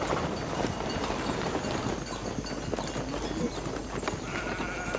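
Hoofbeats of an arriving caravan's horses: many irregular clip-clops over a busy bed of trampling and movement.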